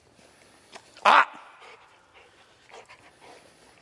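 A yellow Labrador retriever gives one short, loud bark about half a second in; the rest is only faint small sounds.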